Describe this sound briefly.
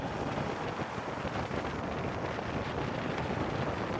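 Wind rushing over the microphone of a camera mounted on a moving Suzuki V-Strom 650 motorcycle, with the bike's V-twin engine running underneath.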